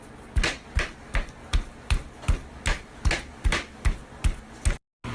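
A hand pounding seasoned raw steaks on a plate to work the seasoning and tenderizer into the meat: about a dozen even thuds, roughly two and a half a second, stopping about four and a half seconds in.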